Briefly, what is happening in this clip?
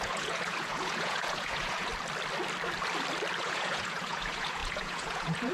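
Water rushing steadily through the breach in a beaver dam.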